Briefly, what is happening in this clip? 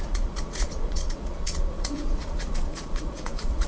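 A hex screwdriver tightening small screws into a carbon-fibre drone frame: a scatter of light clicks and ticks as the driver and screws turn against the plate.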